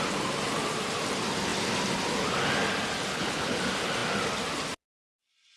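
Steady hissing noise, like rain, with a faint wavering high tone above it, cutting off abruptly about four and a half seconds in.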